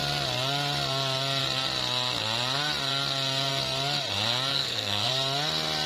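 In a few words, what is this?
chainsaw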